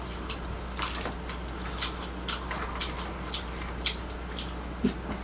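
Light, scattered clicks and ticks of eating with chopsticks from plastic food containers, irregular and about one or two a second, over a steady low hum.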